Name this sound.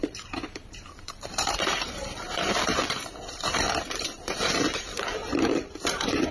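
ice chewing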